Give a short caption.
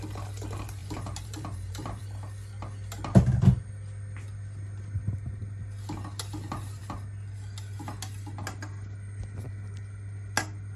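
Wire whisk scraping and clicking against the sides of a stainless steel pot while stirring maize flour porridge.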